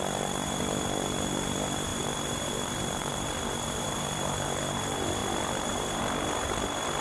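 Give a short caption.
Motors and propellers of a small radio-controlled aircraft carrying the camera, running steadily with a high whine over a broad rushing hiss, heard close up from on board.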